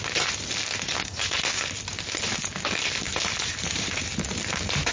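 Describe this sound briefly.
Blocks of gym chalk being crushed, a continuous run of dense, crisp crunching and crumbling with no pauses.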